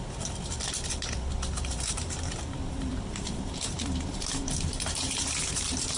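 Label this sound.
plastic bag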